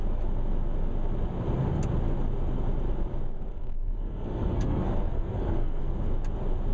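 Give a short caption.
Steady road noise of a moving car: engine and tyre hum on a wet, slushy road.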